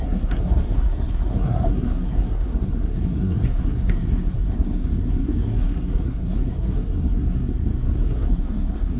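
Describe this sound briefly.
Airbus A330-900neo's Rolls-Royce Trent 7000 turbofans spooling up for takeoff, heard inside the cabin.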